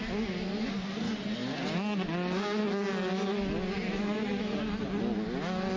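Motocross bike engine running hard, its pitch rising and falling with the throttle, with sharp climbs about one and a half seconds in and again near the end.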